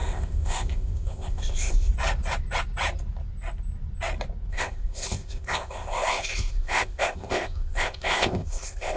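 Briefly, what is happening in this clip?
1:24-scale RC rock crawler climbing rocks.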